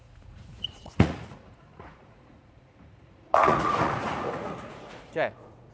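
A bowling ball is laid down on the wooden lane with a sharp thud, rolls away, and a little over two seconds later crashes into the pins with a loud clatter that dies away over about a second and a half.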